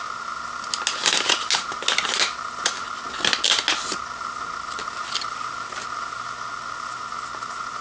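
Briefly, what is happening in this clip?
Small clear plastic packet of dried vegetables crinkling in the hands as it is emptied into a bowl.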